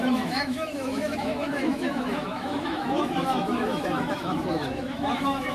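Several people talking over one another: steady indistinct chatter with no single clear voice.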